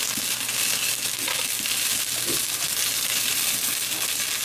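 Small onions and chilies sizzling as they fry in bacon fat in a glazed clay cazuela, with a few scrapes and knocks of a wooden spoon against the pan.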